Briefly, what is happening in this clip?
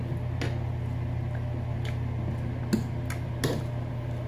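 Metal fork tapping and scraping on a plate while twirling and lifting palabok noodles, with scattered sharp clicks.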